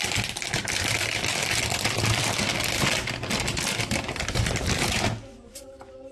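Plastic marshmallow bag crinkling rapidly as it is handled, stopping about five seconds in.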